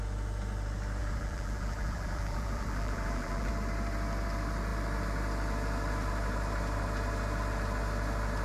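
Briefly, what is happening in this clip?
Kartar combine harvester's diesel engine and threshing machinery running steadily with a deep constant hum while the unloading auger discharges threshed paddy.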